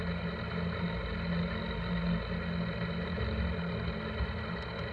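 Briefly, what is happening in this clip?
1983 Honda GL1100 Gold Wing's flat-four engine idling steadily with the bike at a standstill.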